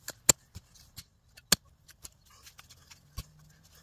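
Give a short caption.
Irregular sharp clicks and snaps, about a dozen, from a mattock being handled in dry grass and undergrowth as someone gets ready to dig up a plant's root.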